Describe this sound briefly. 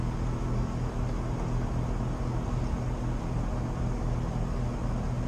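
Carrier Infinity heat pump outdoor unit running its condenser fan with a steady hum while the compressor is not running, the failure being traced to the board or the compressor.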